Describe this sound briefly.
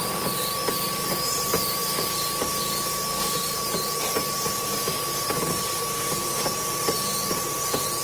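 An old woodworking boring/mortising machine.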